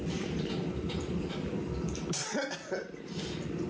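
A person coughing briefly about two and a half seconds in, over a steady low drone in the room.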